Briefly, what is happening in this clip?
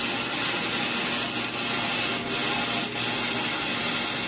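Electric arc welding on a cut steel steering spindle.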